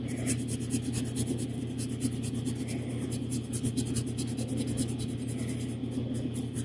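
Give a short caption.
Irregular scratching and rubbing strokes as a metallic finish is worked by gloved hand into the detail of a small sculpted statue helmet, over a steady low hum.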